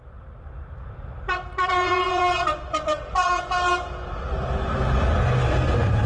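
Diesel freight locomotive's horn sounding a long blast, then two short toots and another blast, followed by the rising rumble of the locomotive's engine and its container wagons as the train approaches.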